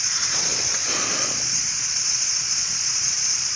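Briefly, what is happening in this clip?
Steady high-pitched chorus of insects.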